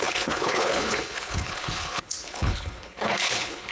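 Handling noise from a zippered case and other items being moved in a plastic drawer organizer: rustling and light knocks, then a dull thump about two and a half seconds in and a couple of sharper knocks.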